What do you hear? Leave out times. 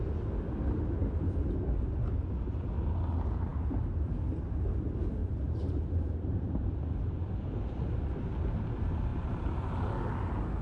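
Streetcar running along street track: a steady low rumble of motors and wheels.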